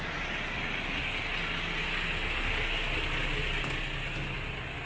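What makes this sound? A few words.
truck engine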